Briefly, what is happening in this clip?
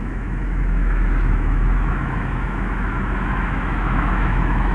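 Road traffic: a vehicle passing.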